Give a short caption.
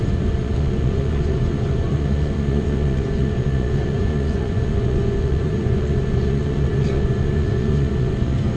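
Steady cabin noise inside an Airbus A330-200 on the ground after landing: idling jet engines and cabin air make a constant low hum with several steady whining tones above it.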